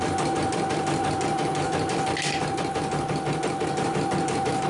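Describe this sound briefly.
CNY portable computerized embroidery machine stitching.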